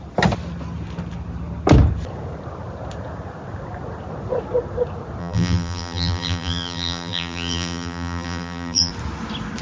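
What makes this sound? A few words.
thump, birds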